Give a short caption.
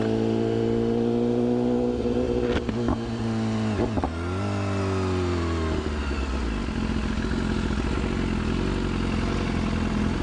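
BMW S1000RR's inline-four engine heard from on board while riding.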